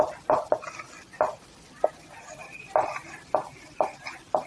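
Marker pen writing on a whiteboard: about nine short, sharp taps and strokes at an uneven pace, roughly two a second, as letters are written.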